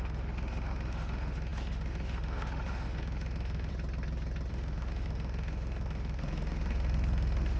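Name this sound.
tractor engine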